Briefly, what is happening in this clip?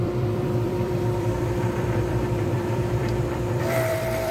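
Wood lathe running with a steady hum as it spins a pen blank.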